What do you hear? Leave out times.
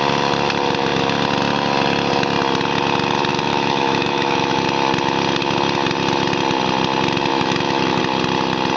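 Farmertech/Huztl MS 440 clone-kit two-stroke chainsaw cutting through a big log round, its engine speed rising and sagging under load.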